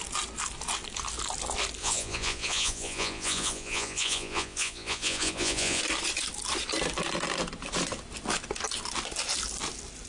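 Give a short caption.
Close-miked crunching and chewing of fried laver chips (gim bugak) eaten with rice: crisp crackles of the seaweed chip over wet chewing, continuing bite after bite.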